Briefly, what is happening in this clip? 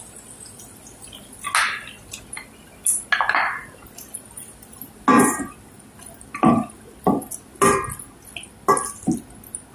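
Wooden spatula stirring raw chicken pieces and shrimp in a stainless steel pot.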